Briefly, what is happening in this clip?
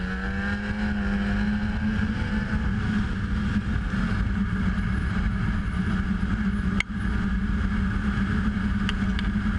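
Ski-Doo XRS snowmobile engine under way across snow.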